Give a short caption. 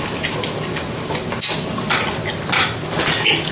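Scattered sharp clicks and plastic crackles from a plastic drink bottle being handled and its screw cap twisted open, before a drink is taken from it.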